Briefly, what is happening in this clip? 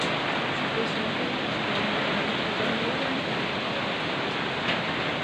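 Typhoon-force wind and heavy rain lashing a house, rain driving against a louvered jalousie window in a steady rush.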